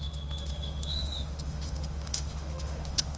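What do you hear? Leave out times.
Black kitten chewing and lapping chunks of wet cat food from a plastic tub close to the microphone: many small wet clicks and smacks.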